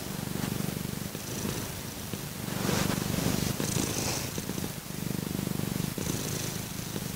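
Domestic cat purring faintly, a low rumble that swells and fades about once every two seconds with its breathing.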